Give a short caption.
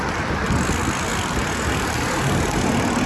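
Noise of a bicycle being ridden, heard from a camera mounted on the bike: a steady rush and rumble with small jolts and rattles.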